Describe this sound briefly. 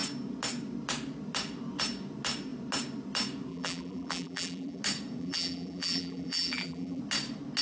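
Farrier's hammer shaping a red-hot steel horseshoe on an anvil.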